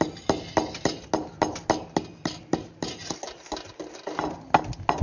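Wooden pestle pounding black peppercorns and long pepper in a marble mortar, grinding them to powder: a run of sharp knocks, about four a second, with a few louder strikes near the end.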